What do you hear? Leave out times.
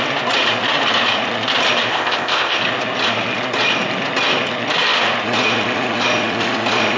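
A mechanical ammunition loader feeding 20mm rounds clatters.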